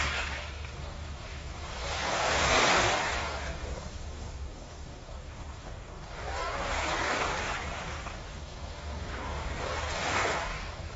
Torbay, UK - Calm Waves
Churchston Cove in Brixham. Calm waves recorded with a Tascam DR100 and DPA4060 microphones.
Brixham, Torbay, UK, 9 March 2015, 10:30